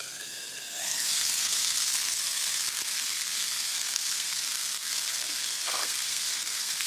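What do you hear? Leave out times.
Steak sizzling in a cast-iron skillet.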